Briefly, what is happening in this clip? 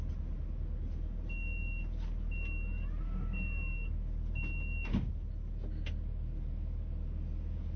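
A stationary tram, heard from inside, with the steady low hum of its onboard equipment.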